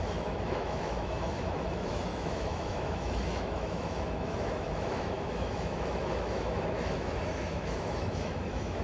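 Breda 3000-series Metrorail subway car running between stations, heard from inside: a steady, loud rumble of wheels on rail with a faint click now and then.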